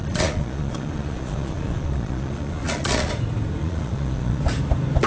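Bakery work sounds: a steady low hum, with a few knocks and clatters as dough is handled and set on metal scale pans, a cluster of them about two and a half seconds in.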